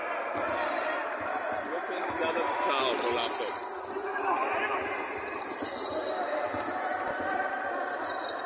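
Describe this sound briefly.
Pickup basketball game on a hardwood court: the ball bouncing as players dribble.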